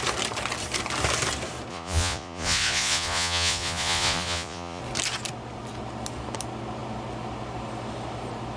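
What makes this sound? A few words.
paper wrapper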